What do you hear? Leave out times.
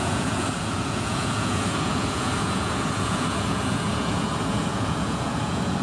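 Jet engines of a Boeing 737 running steadily on the runway: a constant rush with a thin, high, steady whine over it.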